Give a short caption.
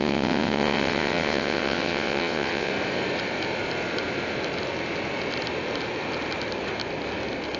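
Buell 1125R motorcycle riding at speed: a steady rush of wind over the microphone and road noise.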